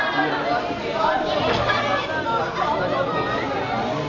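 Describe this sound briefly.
Overlapping chatter of several voices talking at once, with no single voice standing out.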